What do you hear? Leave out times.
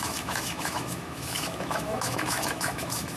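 A spoon stirring and beating thick besan (gram-flour) batter in a steel bowl, with quick, irregular clicks and scrapes of the spoon against the metal.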